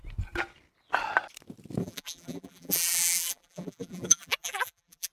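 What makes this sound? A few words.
cordless drill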